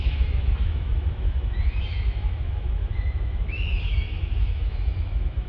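About three short, high-pitched animal calls, each rising in pitch, over a steady low rumble.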